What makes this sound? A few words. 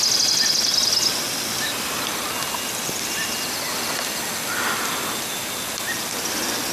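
songbird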